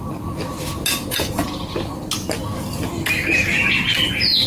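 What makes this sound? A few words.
spoon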